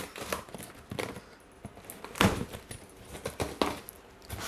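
Cardboard box and packing tape being handled: scattered crinkles, light taps and a couple of sharper knocks, then a loud rasp of packing tape being pulled up starting near the end.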